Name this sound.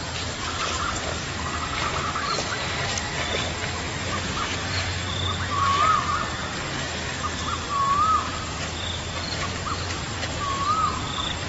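insects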